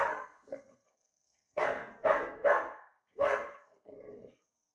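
Dog barking in short, sharp barks: two quick ones at the start, then after a pause four more about half a second apart and a last, fainter one.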